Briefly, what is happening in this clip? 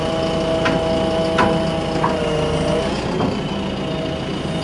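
JCB backhoe loader's diesel engine running steadily, its pitch dipping and recovering a few times as the arm lifts and swings a road roller drum hung on a chain from the bucket.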